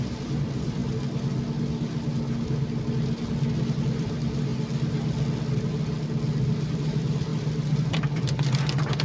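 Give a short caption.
Car's engine running with a steady low hum under the hiss of tyres on a wet road, heard from inside the cabin in rain.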